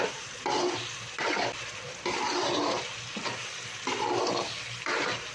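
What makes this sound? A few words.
stirring and frying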